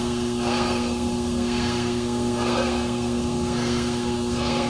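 A weightlifter's heavy breathing, a deep breath roughly every two seconds, as he stands at the top of a high-rep barbell back squat catching his breath between reps under the load. A steady electrical hum runs underneath.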